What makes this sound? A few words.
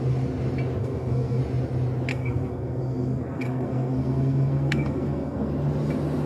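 machinery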